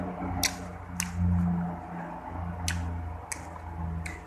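Close-up chewing of crunchy unripe green mango, with about five sharp crunching clicks over a low hum.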